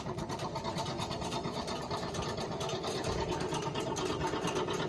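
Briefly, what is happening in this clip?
An engine idling steadily with a fast, even pulse and a low hum throughout.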